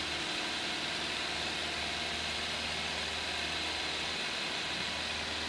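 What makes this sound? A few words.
aircraft engine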